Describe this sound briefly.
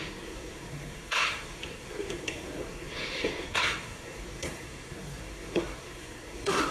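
Steel lock pick working the wafers of a Duo Illinois wafer padlock under medium tension.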